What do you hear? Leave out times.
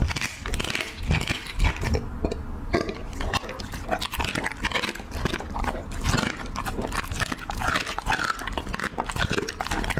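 Large dog chewing raw chicken with the bones in, chicken feet included, close to a microphone.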